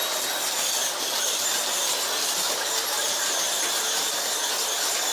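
Toy Christmas-tree train running along its track: a steady high whir with faint irregular clicking.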